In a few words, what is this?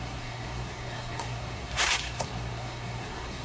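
camera shutter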